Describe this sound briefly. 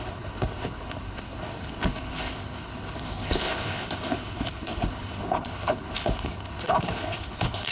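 Cardboard box being worked open by hand: irregular scratching, tapping and crinkling of cardboard and packing tape.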